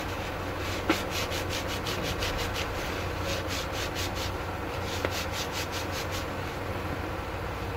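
Tissue rubbing over the blades of a laptop CPU fan's impeller as it is wiped clean of the dust that had kept the fan from turning. Faint, quick wiping strokes come close together through the middle.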